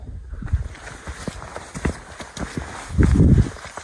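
Hiking boots stepping on a rocky mountain path, a series of short, irregular knocks on stone. A louder low rumble comes briefly a little after three seconds in.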